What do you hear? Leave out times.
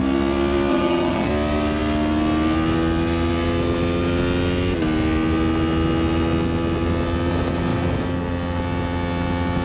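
Yamaha R3's 321 cc parallel-twin engine under hard acceleration, climbing in pitch and shifting up several times, each shift a sudden drop in pitch.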